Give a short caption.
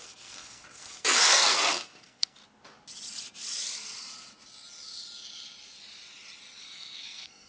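Hands rubbing and scraping over a steel machine part.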